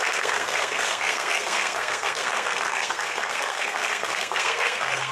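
Audience applauding, steady dense clapping from a hall full of people.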